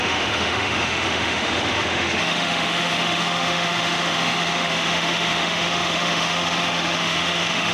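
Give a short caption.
John Deere 5310 tractor's three-cylinder diesel engine running steadily.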